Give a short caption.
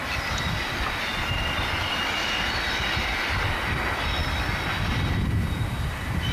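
Class 37 diesel locomotive and its coaches moving away round a curve: the English Electric V12 diesel engine gives a low rumble, with high-pitched wheel squeal on the curve coming and going.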